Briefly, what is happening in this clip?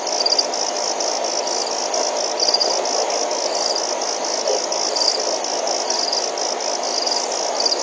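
Night chorus of crickets: a steady high-pitched trill with a fast even pulse.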